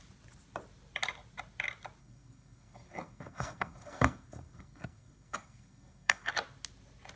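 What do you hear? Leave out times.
Screws being driven with a hand screwdriver into a bed frame's height-adjustment fittings: irregular clicks and scrapes of the screwdriver and hardware, with a few sharper knocks, as the screws are tightened to close the gap.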